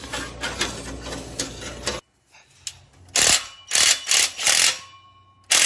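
Aftermarket exhaust pipe being forced by hand onto the connecting pipe under a car: low handling clatter, then from about two seconds in a series of short, loud metal scraping and clanking noises as the pipe joint is worked together.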